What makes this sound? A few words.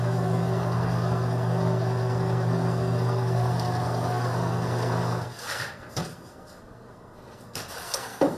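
kitchen machine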